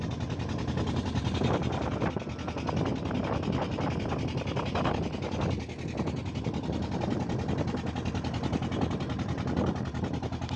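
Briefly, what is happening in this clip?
Small fishing boat's outboard motor running at a steady cruising speed while the boat is under way.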